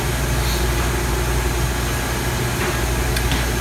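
Small refrigeration compressor of a salad rail cooler running with a steady hum, just topped up with R-134a refrigerant on a unit the technician suspects is low on charge.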